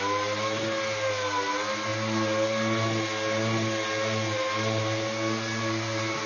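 Random orbital sander with 80-grit paper running steadily across a flat wooden door panel, a continuous motor whine whose pitch sags slightly about half a second in, then holds.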